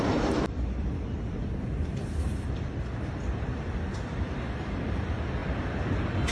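Steady low rumbling outdoor noise, with a single sharp click near the end.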